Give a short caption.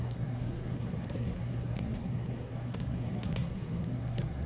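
Small rubber O-rings and parts sorted by gloved fingers: scattered faint clicks and light plastic-bag crinkling over a steady low electrical hum.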